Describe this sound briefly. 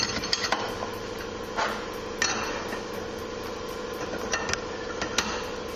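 Steel automatic-transmission clutch drums and hub knocking and clinking against each other as they are fitted together by hand, in scattered irregular knocks. A steady machine hum runs underneath.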